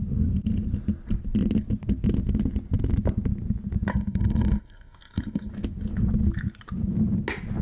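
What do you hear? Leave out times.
Long fingernails scratching directly on the metal mesh grille of a condenser microphone, close-miked, so the scratching comes through deep and crackly.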